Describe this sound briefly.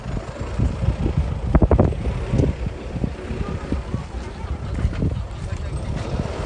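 Wind buffeting a handheld microphone on a walk: a loud, uneven low rumble broken by frequent short knocks.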